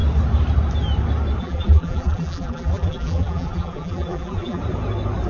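Outdoor background noise: a steady low rumble with faint, thin high chirps.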